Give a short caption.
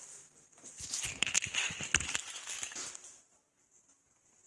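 Rustling and crinkling handling noise in several bursts.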